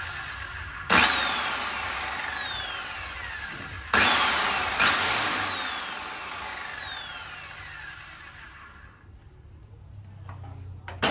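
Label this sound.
miter saw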